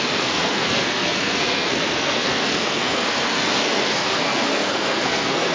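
Tall waterfall falling onto rocks close by: a steady, dense rush of water.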